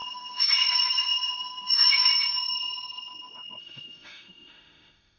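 Altar bell ringing at the elevation of the chalice after the consecration: one ring already sounding, then two more about a half and one and a half seconds in, the last fading out over about three seconds.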